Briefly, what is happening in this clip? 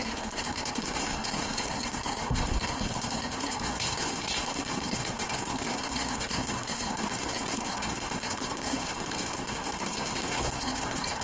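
Water boiling hard in the glass boiling flask of a small steam still, a dense steady bubbling rattle.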